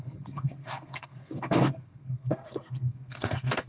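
Rustling and short knocks of objects being handled, over a steady low hum; the loudest bursts come about two seconds in and again near the end.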